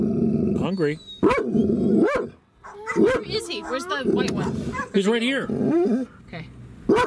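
Farm dogs barking and growling in short, repeated calls close by, over a vehicle engine running steadily underneath.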